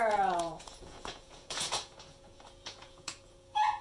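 A dog whining once, a short cry that falls in pitch, in the first second. About two seconds in comes a short rush of noise, and near the end a brief squeak.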